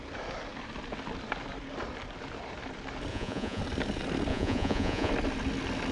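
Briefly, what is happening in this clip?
Wind buffeting a GoPro Hero8 Black's microphone, with tyre and trail noise, as a mountain bike rolls downhill.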